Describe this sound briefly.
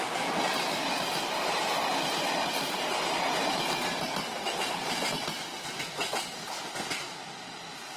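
Passenger train hauled by a BDŽ class 44 electric locomotive passing close by.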